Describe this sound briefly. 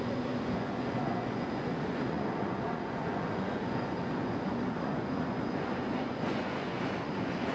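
Steady, loud machine noise from a steel mill's pusher reheating furnace and roller table.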